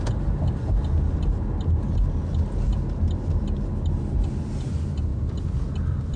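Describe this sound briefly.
Car cabin noise while driving: a steady low rumble of engine and tyres heard from inside the car, with a few brief louder bumps.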